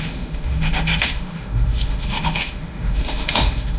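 Knife blade scraping through a small pejerrey as it is filleted along the backbone and ribs: a string of faint, short scratches and clicks.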